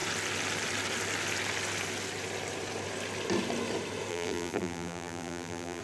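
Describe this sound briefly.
Shredded cabbage, carrot and onion sizzling steadily in a frying pan under a glass lid as they begin to stew.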